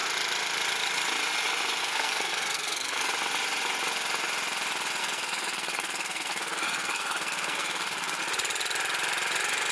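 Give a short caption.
Wheel Horse 701 garden tractor's single-cylinder engine running steadily under load as it pulls a plow through garden soil.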